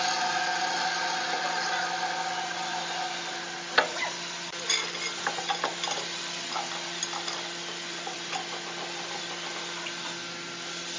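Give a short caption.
Workshop noise while a hardwood bed frame is assembled.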